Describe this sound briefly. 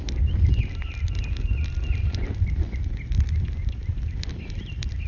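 Rubber welcome mat burning, the fire crackling with scattered sharp pops, over a steady low wind rumble on the microphone.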